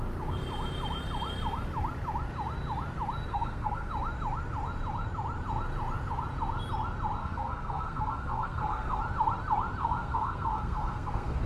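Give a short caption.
An emergency-vehicle siren in a fast yelp.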